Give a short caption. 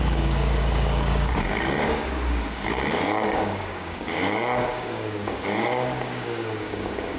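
Mercedes-Benz CLA 200's turbocharged four-cylinder engine running through an Armytrix turbo-back exhaust. First come a few quick rev blips with the exhaust valves open in loud race mode.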